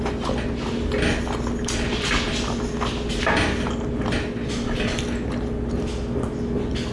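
Metal fork clinking and scraping against an electric griddle pan as food is picked up, with a sharp tap about one and a half seconds in and another about three seconds in, then softer mouth sounds of chewing. A faint steady hum runs underneath.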